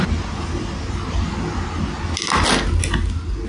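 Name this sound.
microwave oven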